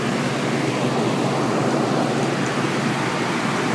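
Steady low background hiss with no distinct events: room tone.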